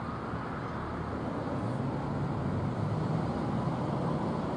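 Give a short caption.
Steady low rumble of a vehicle, slowly growing louder.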